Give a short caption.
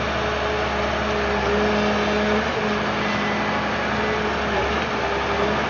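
Ecolog 574E forwarder's diesel engine running steadily at working revs while its hydraulic crane swings.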